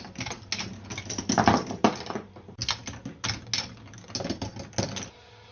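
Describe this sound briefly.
K'nex ball machine running, with plastic balls and parts rattling and clicking through its tracks and mechanisms in a dense, irregular run of clicks.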